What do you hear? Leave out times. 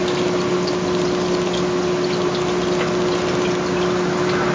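Aquarium water trickling and bubbling, with air bubbles streaming through the tank, over a steady low hum.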